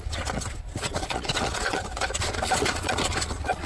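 Light, irregular clicks and rustles of LED-strip wire leads being fed by hand through a plastic radiator support, with a couple of sharper taps about two and three seconds in.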